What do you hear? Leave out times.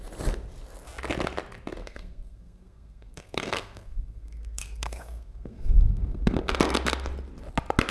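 A clear plastic bag of raw rice crinkling and rustling as it is handled and a hand digs into the grains, in a close, busy run of crackles with short quieter spells. Crunching of raw rice grains mixes in.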